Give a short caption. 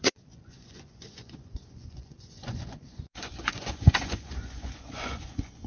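Cloth curtain rustling, with light knocks and scrapes of a wooden pole being set against it, in short irregular bursts.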